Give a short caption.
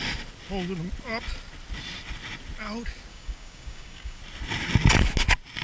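Handling noise: scattered knocks and bumps.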